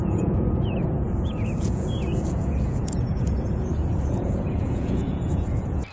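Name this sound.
wind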